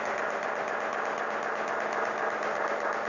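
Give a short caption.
Hanging loudspeaker in a sound-art installation giving out a loud, fast, even rattle of clicks over a steady low hum.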